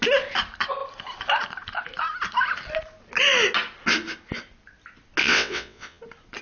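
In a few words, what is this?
laughter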